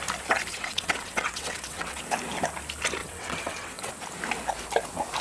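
A bear eating corn-and-barley porridge from a trough, lapping and smacking with irregular wet clicks several times a second.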